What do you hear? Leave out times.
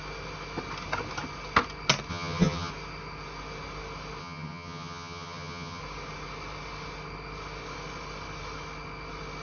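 Steady mechanical hum of a machine running in the background, holding several constant pitches.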